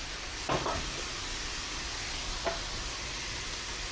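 Ground pork and vegetables sizzling in a stainless steel skillet over a gas flame, a steady soft hiss. A few short knocks sound against it: two close together about a second in and one near the three-second mark.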